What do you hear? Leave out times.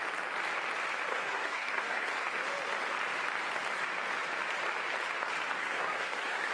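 Large audience applauding steadily in a concert hall, a dense, even clapping that neither builds nor fades.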